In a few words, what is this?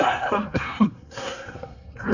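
cough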